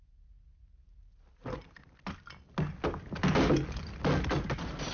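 Burning wreckage collapsing: a series of loud crashes and breaking sounds over a low rumble. The crashes start about one and a half seconds in, grow denser and louder, then cut off abruptly.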